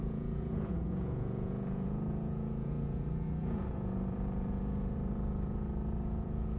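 LS3 V8 pulling at light throttle, heard from inside the car. The engine note climbs and then drops in pitch about a second in and again near four seconds as the 6L80 six-speed automatic makes crisp upshifts. A smaller dip near the end comes as the torque converter locks up.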